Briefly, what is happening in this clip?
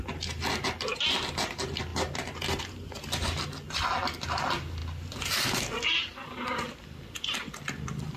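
A kitten's claws scratching and rustling on a fleece blanket and the fabric wall of a playpen: scattered soft scrapes.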